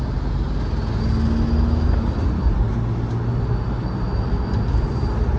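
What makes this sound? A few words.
car engine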